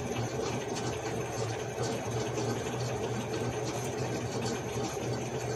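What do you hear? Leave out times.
Steady low hum of background room noise, unchanging throughout, with no distinct clicks or knocks.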